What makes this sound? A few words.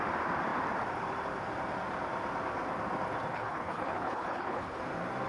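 traffic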